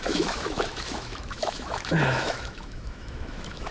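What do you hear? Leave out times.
A hooked trout thrashing and splashing at the surface close to the bank, with water sloshing as a landing net is pushed in to scoop it. The splashes come in uneven bursts.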